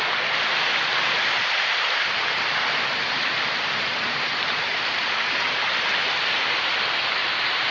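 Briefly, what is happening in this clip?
Swollen river in flood rushing past, a steady, even wash of fast water with no change in level.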